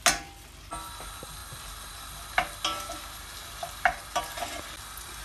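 Wooden spoon stirring diced raw mango, sugar and spices in a stainless steel pan, the mixture sizzling steadily as it cooks. A sharp knock comes just after the start, and the spoon clacks against the pan about five times.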